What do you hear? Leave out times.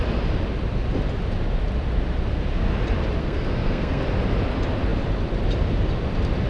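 Wind buffeting the microphone of a camera on a moving bicycle, mixed with the steady noise of motor traffic in the lanes alongside. The sound is a continuous, even rumble, with no single event standing out.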